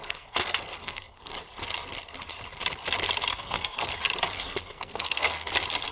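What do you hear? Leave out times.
Titus FTM mountain bike rolling fast over a rough forest dirt trail: steady rush of tyre and wind noise with frequent rattles and knocks as the bike jolts over the ground.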